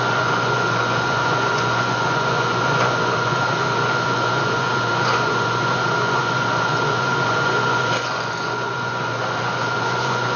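Vertical milling machine spindle running with a letter F twist drill boring a tap-drill hole in steel, lubricated with cutting oil. It makes a steady hum with a constant high whine. A short hiss comes about seven and a half seconds in, after which it runs a little quieter.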